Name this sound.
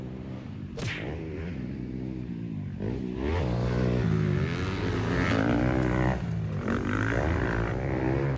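dirt bike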